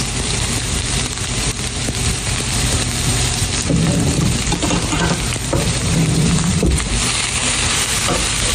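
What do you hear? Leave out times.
Sliced shallots, julienned ginger and dried red chilies frying in hot oil in a non-stick pan.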